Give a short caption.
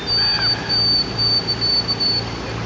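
Birds calling in the early-morning boreal forest.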